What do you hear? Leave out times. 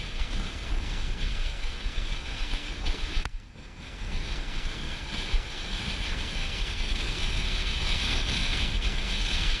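Suzuki DR-Z400's single-cylinder four-stroke engine running as the bike is ridden over a rough, stony track, with mechanical rattling from the bike and wind buffeting the microphone.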